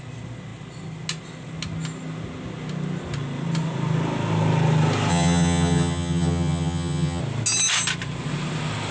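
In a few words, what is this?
vehicle engine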